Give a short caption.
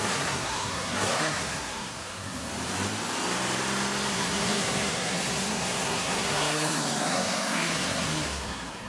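A 2006 Chevrolet's 3.5-litre V6 engine running in a salvage yard, idling and revved up and down a few times.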